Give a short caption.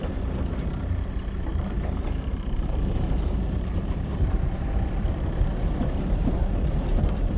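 Willys Jeep engine running with tyre noise on a wet track, heard from inside the soft-top cab.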